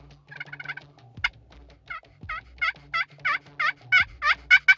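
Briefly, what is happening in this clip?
Pot-style friction turkey call scratched with a striker, making a run of hen-turkey yelps: two short soft runs early.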